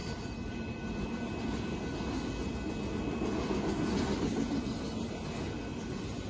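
Union Pacific auto train's autorack freight cars rolling past over a road grade crossing: a steady, loud noise of wheels on rail, swelling slightly about three and a half seconds in.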